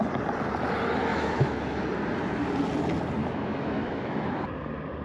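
Steady rush of road traffic passing close by, with a low engine hum underneath, easing off about four and a half seconds in.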